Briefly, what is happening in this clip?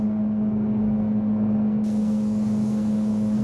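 Spray booth fan running with a loud, steady hum, under the hiss of a spray gun laying silver metallic base coat.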